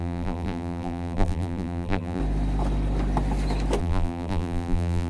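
Fishing boat's engine running steadily, a constant low hum, with scattered light clicks and taps over it.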